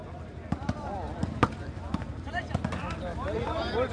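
A volleyball being struck by hand in play: several sharp slaps, the loudest about one and a half seconds in, over the chatter of a crowd of onlookers.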